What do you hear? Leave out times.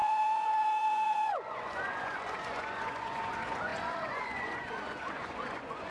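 Grandstand crowd cheering and shouting.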